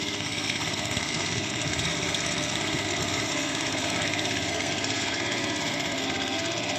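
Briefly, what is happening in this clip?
Engine of a walk-behind hand tractor running steadily as it works a flooded rice paddy.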